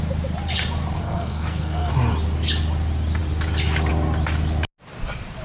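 Steady high-pitched drone of insects over a low hum, with a few faint chirps and ticks. Just before five seconds in, the sound drops out for a moment, then a low thump follows.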